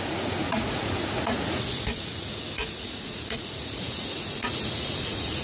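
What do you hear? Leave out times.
A hand tool striking wood over and over.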